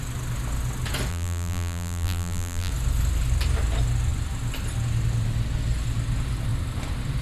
vianden, grand rue, motorbikes
A group of motorbikes driving up the small, narrow cobblestone pavement road that is crowded by tourists at this saturday afternoon. The microphones nearly clipping on the deep motor resonance.
Vianden, Hauptstraße, Motorräder
Eine Gruppe von Motorrädern fährt die schmale enge Kopfsteinpflasterstraße hinauf, die an diesem Samstag Nachmittag voller Touristen ist. Die Mikrophone übersteuern fast durch die tiefe Motorenresonanz.
Vianden, grand rue, motocyclettes
Un groupe de motards remonte la petite rue pavée et étroite remplie de touristes un samedi après-midi. Les microphones sont presque assourdis par le bruit profond des moteurs.
Project - Klangraum Our - topographic field recordings, sound objects and social ambiences
Vianden, Luxembourg